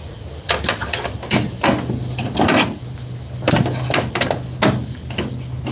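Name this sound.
screws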